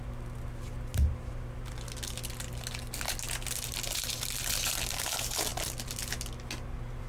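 Baseball card pack wrapper being torn open and crinkled by hand for several seconds, preceded by a single sharp knock about a second in.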